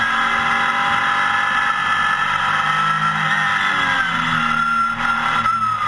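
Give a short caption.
Porsche 914 race car's engine at speed, heard loud and somewhat distorted from inside the cockpit. Its pitch rises and falls.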